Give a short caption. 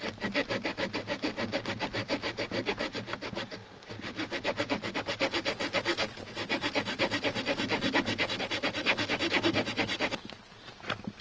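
A small hand saw cutting through a dry branch in quick, steady back-and-forth strokes.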